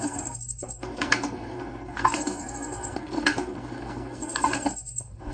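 Battery-powered Pop n Play cat toy's motor whirring as it spins the feather wand around inside the plastic dome, so the wand pops out of the holes in turn. The motor runs in spurts with brief stops, about half a second in and again near the end, and gives sharp clicks about once a second.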